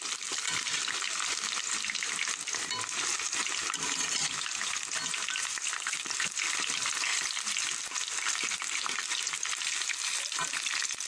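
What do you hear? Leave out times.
Gram-flour-battered chicken and bottle-gourd-leaf fritters deep-frying in hot oil in a karahi: a steady crackling sizzle, with a spatula stirring and turning the fritters in the oil.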